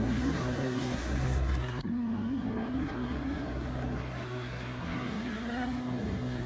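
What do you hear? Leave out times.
Can-Am Renegade X mr 1000R ATV engine revving hard through thick clay mud, pitch rising and falling again and again as the throttle is worked.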